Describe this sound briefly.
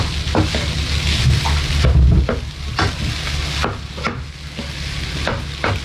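Wooden spatula stirring and tossing fried rice in a wok over a sizzle, with many short sharp scrapes and taps against the pan at an irregular pace.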